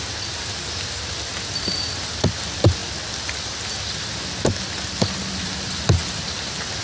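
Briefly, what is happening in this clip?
Steady rain falling.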